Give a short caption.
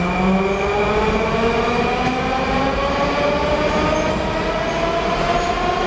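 An 81-740 Rusich metro train pulls away from the platform. Its traction drive whines.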